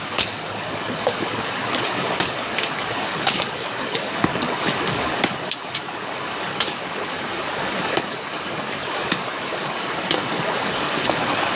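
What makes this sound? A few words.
machete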